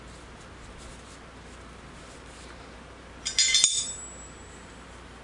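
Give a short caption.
Metal clinks and clicks of a steel wrench working a threaded part into a cast-iron Gresen hydraulic control valve body as it is tightened.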